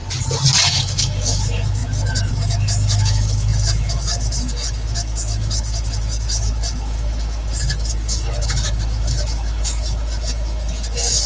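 Pen writing on notebook paper: faint, irregular scratching strokes as a heading is written out.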